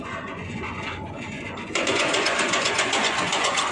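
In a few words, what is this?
machine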